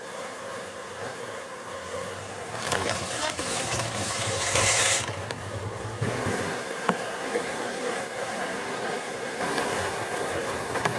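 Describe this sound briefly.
A pot of water heats and boils on an electric hob, bubbling over a steady hum.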